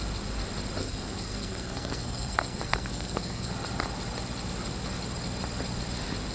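A few faint clicks and light taps, about two to four seconds in, from a small suction cup with a metal ring and plastic pry tools being handled, over a steady background hiss.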